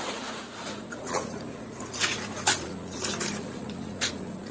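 Soft rustling with scattered light clicks and taps as a fabric tunic and its packaging are handled and unfolded.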